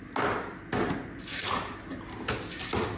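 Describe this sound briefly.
Screwdriver working the screws of an iRobot 960 robot vacuum's plastic housing: irregular sharp clicks, taps and knocks of metal on plastic.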